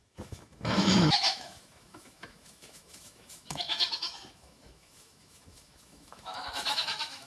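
Young goat bleating three times, each a short quavering call about three seconds apart, the first the loudest.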